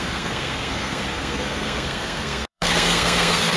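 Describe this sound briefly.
Water splashing from a small pond fountain.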